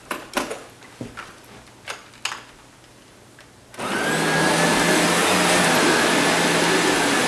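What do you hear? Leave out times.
A few light clicks and knocks.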